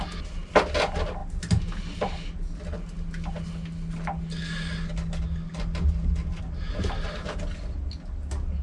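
Hands handling the wiring and hoses around a 12 V boat live well pump: scattered small clicks and taps of plastic and wire, over a faint low hum that stops about six seconds in.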